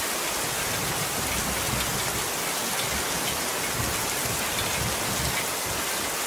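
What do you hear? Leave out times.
Heavy, dense rain falling steadily. Low rumbles come and go beneath it.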